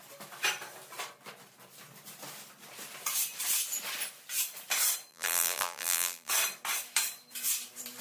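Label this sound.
clatter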